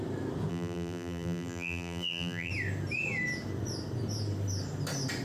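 Songbird nestlings chirping: a rapid run of short, high, falling peeps begins about one and a half seconds in, with a few louder, lower calls that rise and fall, as the chicks are hand-fed. A sharp click comes about four and a half seconds in.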